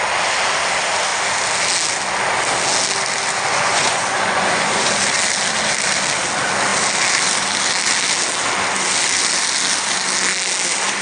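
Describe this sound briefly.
EGO POWER+ cordless brush cutter running at speed.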